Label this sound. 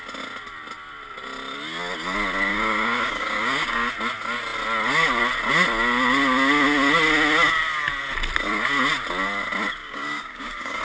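dirt bike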